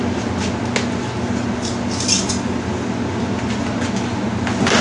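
Light handling clicks and a brief rustle over a steady low hum, with one sharper knock near the end.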